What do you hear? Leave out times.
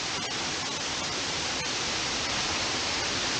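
Steady rush of a waterfall and its creek, growing gradually louder as the trail nears the falls.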